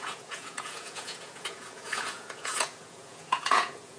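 Small perfume travel-sprayer packaging handled by hand: faint rustling and scratching with light clicks, and one sharper click about three and a half seconds in.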